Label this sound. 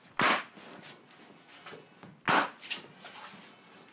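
hand claps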